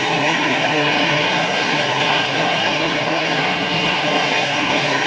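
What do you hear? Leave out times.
Jet aircraft engine running steadily.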